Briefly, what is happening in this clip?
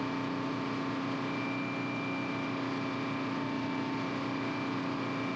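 The sawmill's diesel engine (the bus motor) running steadily at a constant speed, with a thin steady high whine over it.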